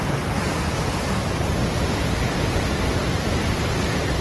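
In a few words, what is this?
canal water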